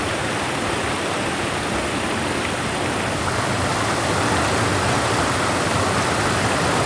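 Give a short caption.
Steady rushing noise.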